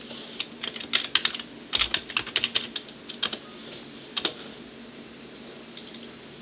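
Keys tapped on a computer keyboard while a filename is typed: a quick run of keystrokes about half a second in, then a few single clicks, over a steady low hum.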